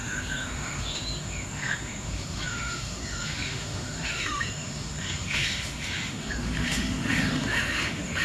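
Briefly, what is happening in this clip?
Many birds chirping and whistling at once: short rising and falling whistled calls that overlap without a break, over a steady high-pitched tone.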